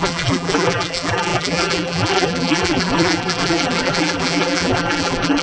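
The Boeing 707's Pratt & Whitney JT3D turbofan engines running, heard from inside the cockpit: a steady low rumble with a wavering tone rising and falling above it.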